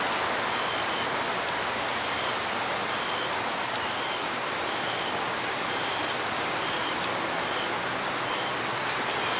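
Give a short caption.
Insects calling in the background.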